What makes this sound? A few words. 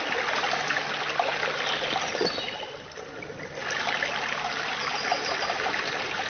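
water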